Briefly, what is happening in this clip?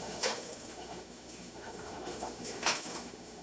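Water trickling with a steady low mechanical hum under it, and a few sharp clicks or taps scattered through.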